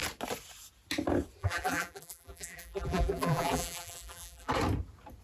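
Scoring stylus drawn along cardstock in the grooves of a paper scoring board: a few short scraping strokes, with the paper handled in between.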